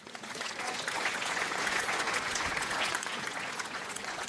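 Audience applauding, swelling over the first second or two and thinning out near the end.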